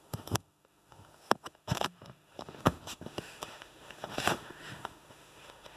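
Handling noise: rustling with several sharp knocks as a plush toy and the handheld camera are jostled and tossed about on soft fabric.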